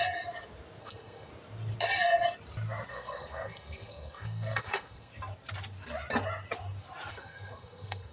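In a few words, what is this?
wok spatula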